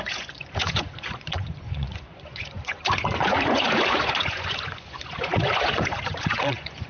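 Sea water slapping and splashing against a small outrigger boat as a paddle is worked, with irregular knocks on the hull and wind on the microphone.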